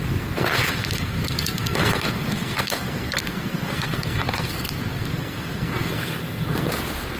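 Sections of a thin folding hammock pole (the bug-net spreader pole) clicking and tapping as they are handled and fitted together, with short rustles of nylon fabric; near the end a longer swish as the hammock's fabric is handled.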